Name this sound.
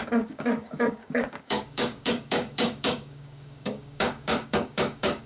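mallet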